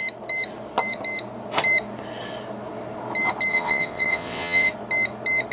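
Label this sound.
voltage tester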